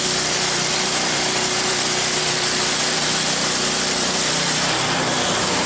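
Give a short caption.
Gas engine of a Harbor Freight portable band saw mill running steadily while its band blade saws lengthwise through an old barn beam.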